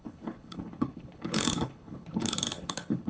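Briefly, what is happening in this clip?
Socket ratchet clicking in about nine short bursts as a fitting is tightened into a Villiers S10 carburettor body, each burst the pawl ratcheting on a back-swing of the handle. The fitting sits on homemade gasket-material washers meant to seal it petrol tight.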